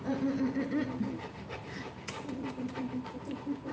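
A dog panting, with two drawn-out, wavering whines of about a second each, and a single sharp click a little over two seconds in.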